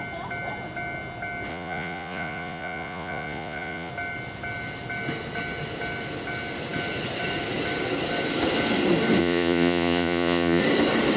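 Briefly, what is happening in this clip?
Kotoden 1080-series electric train (ex-Keikyu 1000 series) pulling out and running past.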